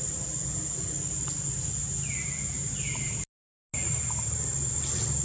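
Steady high-pitched drone of insects, with a few short chirps that sweep downward. The sound drops out completely for about half a second around three and a half seconds in.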